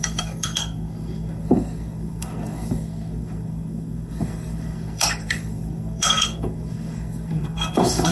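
Metal spoon clinking and scraping against a glass measuring cup as warm lingonberry preserves are scooped out: several sharp, separate clinks, the loudest near the end.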